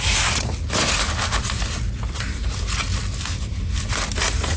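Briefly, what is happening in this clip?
Paper pages of a handmade junk journal rustling and sliding as they are flipped and shuffled by hand, with a scatter of short sharp page flicks.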